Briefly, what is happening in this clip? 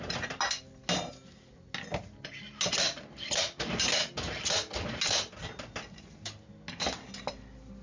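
Sharp metal clinks and knocks from hand tools working a tight sprocket carrier loose from a motorcycle's rear wheel hub. They come in irregular bursts with short pauses between.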